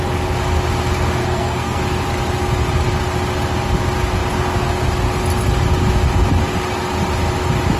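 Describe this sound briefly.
Steady low engine rumble with a constant faint hum, and wind buffeting the microphone in uneven swells.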